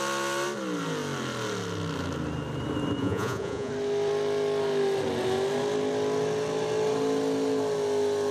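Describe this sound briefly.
Super stock pulling truck's engine at high revs under full load as it drags the sled.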